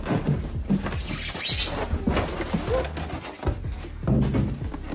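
Polystyrene foam packing squeaking and rubbing as a sewing machine is worked out of it, with several sharp knocks and bumps of the machine and foam against each other and the table.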